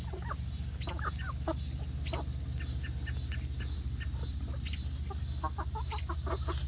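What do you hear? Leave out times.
A small flock of young laying hens clucking in short, scattered calls as they forage in grass, over a steady low hum.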